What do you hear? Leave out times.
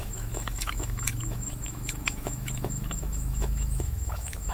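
A person eating shellfish papaya salad: chewing and mouth sounds, with many small clicks and taps as shells are picked from a metal tray. A thin steady high whine runs underneath.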